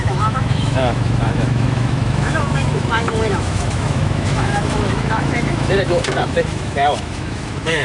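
People talking at a busy street stall over a steady low rumble of passing traffic.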